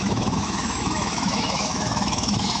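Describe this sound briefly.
Eurocopter EC130 helicopter running on the ground, its turbine and main rotor turning: a steady loud rush with a fast rotor beat underneath.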